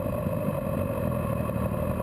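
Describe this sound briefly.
Motorcycle engine running steadily at low speed.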